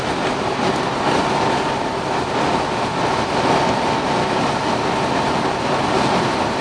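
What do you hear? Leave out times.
Steady low machinery rumble and hum in a ferry's steel vehicle deck.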